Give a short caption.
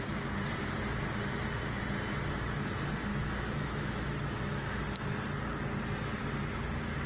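Car driving in city traffic, heard from inside the cabin: steady engine and road noise with a faint constant hum.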